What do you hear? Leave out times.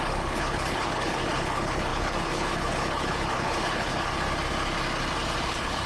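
A fishing boat's engine running steadily at a constant speed, with a low, even throb.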